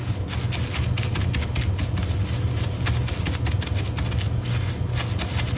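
Green pumpkin seeds (pepitas) in a plastic bag being crushed under the bottom of a bottle on a granite countertop: rapid, irregular crackling and clicking, over a steady low hum.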